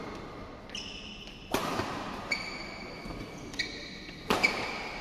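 Badminton rally: sharp racket hits on the shuttlecock, the loudest just under two seconds in and about four and a half seconds in, with shoes squeaking on the court floor between them, echoing in a large hall.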